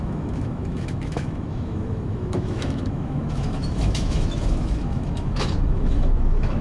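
A bicycle wheeled into a lift, with scattered clicks and knocks over a steady low hum. The lift's sliding doors shut about five and a half seconds in, the loudest part.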